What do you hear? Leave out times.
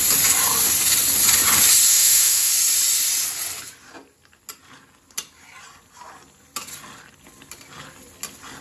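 Thick spinach gravy sizzling and bubbling in a kadhai while a flat metal spatula stirs it, scraping and clicking against the pan.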